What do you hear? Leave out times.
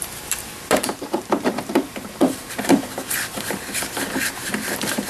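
Oval-head key turning the oval-head screws in the rear panel of a Jura Impressa S9 espresso machine: irregular small clicks and taps of metal on metal.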